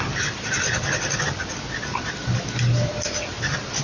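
Pen scratching on notebook paper as a word is written out by hand, faint, with a brief low hum about three seconds in.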